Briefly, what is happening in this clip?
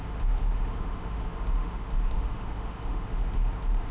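Keys tapped on a computer keyboard in short, uneven runs while a terminal command is typed, over a low steady hum.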